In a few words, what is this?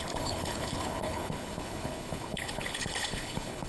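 knocking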